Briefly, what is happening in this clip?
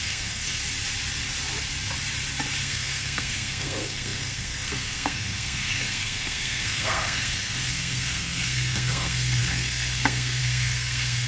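Pounded cassava leaves and pea eggplants sizzling in a granite-coated frying pan as they are stirred with a spatula, with faint scrapes and taps of the spatula on the pan. A steady low hum runs underneath.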